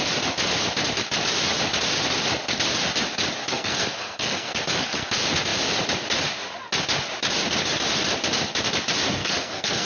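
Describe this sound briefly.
Firecrackers going off in rapid succession, a dense continuous crackle of bangs with a few brief breaks.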